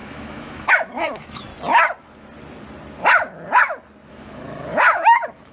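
Dogs play-fighting roughly, with short yapping barks in quick pairs, about seven in all.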